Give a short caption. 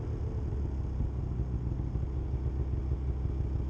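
Snowmobile engine idling steadily.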